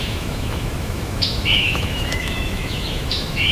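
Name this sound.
songbirds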